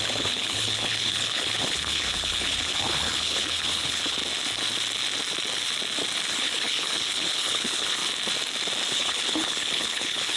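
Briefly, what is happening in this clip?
Rain pattering densely with a wood fire crackling.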